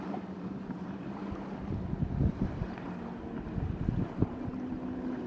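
Wind buffeting the microphone, with heavier gusts about two and a half and four and a half seconds in, over a steady low hum.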